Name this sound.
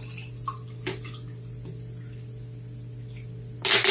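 water bottle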